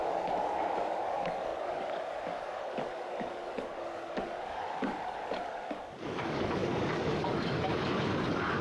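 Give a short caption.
Truck engine running as it drives, its pitch rising and falling through gear changes.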